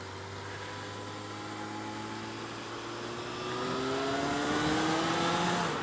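Suzuki Bandit 600S inline-four engine pulling under acceleration, its pitch rising slowly and then more steeply from about four seconds in, before falling away near the end. Wind noise hisses underneath.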